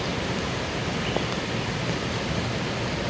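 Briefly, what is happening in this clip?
Steady rushing of running water, an even hiss with no distinct splashes or changes.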